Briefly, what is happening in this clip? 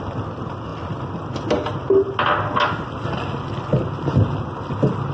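A spoon stirring grated carrots and ghee in a metal pot, knocking and scraping against the pot.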